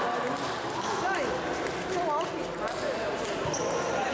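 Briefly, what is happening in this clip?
Table tennis ball clicking repeatedly off bats and table during rallies, over voices talking.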